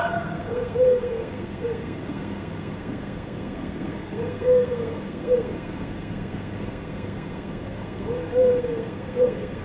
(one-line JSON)
{"title": "Corniglia, hostel - wake up call", "date": "2014-09-07 06:37:00", "description": "morning quietness in the village torn by the rooster call. pigeons hooting in the background. sooner or later the freezer units of a nearby shop had to kick in.", "latitude": "44.12", "longitude": "9.71", "altitude": "78", "timezone": "Europe/Rome"}